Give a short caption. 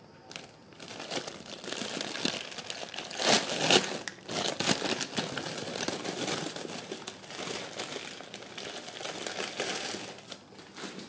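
Donut packaging crinkling and tearing as it is handled and unwrapped.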